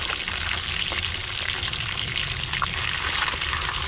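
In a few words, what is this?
rooster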